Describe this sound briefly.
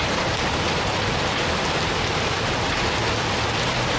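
Heavy rain falling on a flooded street, a steady dense hiss.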